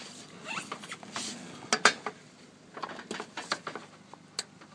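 Sharp plastic clicks and light clattering as solar panel cable connectors (MC-type) are handled and pushed together, with some scraping of cable and hands. The loudest is a quick pair of clicks about one and a half seconds in.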